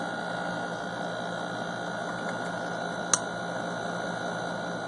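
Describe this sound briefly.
Steady electrical hum with a whirring noise underneath, broken by a few faint clicks.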